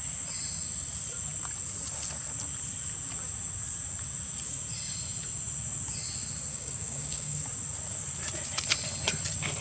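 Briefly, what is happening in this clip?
Outdoor insect chorus: a steady high-pitched drone.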